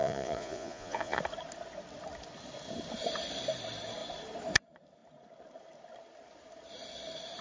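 Underwater sound of a scuba diver's breathing and bubbles, heard over a steady hum. A hiss of breath comes twice, the first ending in a sharp click about four and a half seconds in, after which it goes much quieter for about two seconds.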